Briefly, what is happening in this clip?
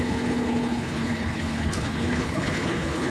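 Plaxton Centro single-deck bus heard from inside the passenger saloon while under way.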